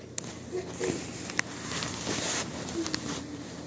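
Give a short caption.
Rustling and scattered light clicks and patters from a kitten moving about inside a nylon pop-up play tunnel on a wooden floor.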